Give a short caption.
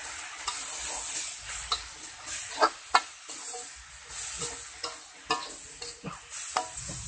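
Mushrooms stir-frying in a metal wok.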